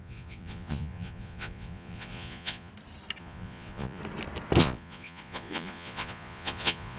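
A hen pecking up soaked mealworms: an irregular run of short, sharp taps and clicks, the loudest a little before five seconds in.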